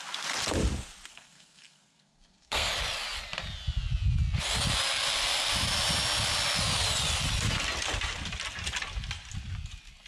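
Chainsaw cutting into a tree while clearing land: after a short loud crack about a second in, the saw runs at full throttle through the cut from about three seconds in. The revs drop off a little after halfway, with wood crackling and snapping.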